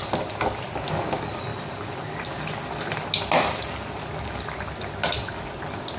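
Rava paniyaram batter balls deep-frying in hot oil: a steady bubbling sizzle with scattered small crackles, while a slotted metal spoon turns them. A sharp metallic clink of the spoon against the pan about three and a half seconds in.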